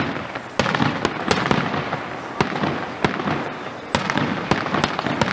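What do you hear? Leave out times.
Aerial fireworks shells bursting in quick, irregular succession, about a dozen sharp bangs with rumbling and crackle between them.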